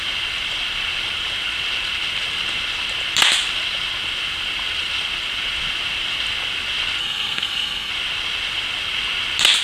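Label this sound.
air rifle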